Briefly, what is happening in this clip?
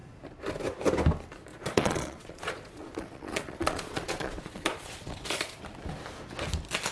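A package being opened by hand with scissors: cutting, and packaging crinkling and rustling, with many scattered short clicks and taps.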